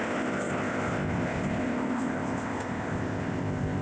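Steady background hiss and hum, room tone with no distinct event; any snips of the cuticle nippers are too faint to stand out.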